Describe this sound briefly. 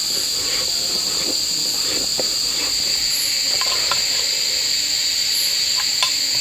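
Steady, high-pitched insect chorus, two even tones droning without a break.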